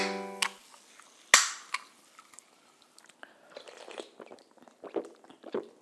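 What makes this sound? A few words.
soda can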